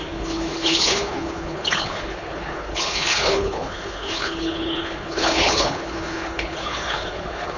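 Water poured from a steel tumbler into an aluminium pressure cooker holding rice: about six splashy pours roughly a second apart, with a few short rising tones between them.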